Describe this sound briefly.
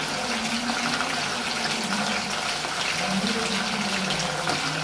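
Steady sizzling hiss of cooking on a gas stove, with fish curry (kulambu) bubbling at the boil in a clay pot.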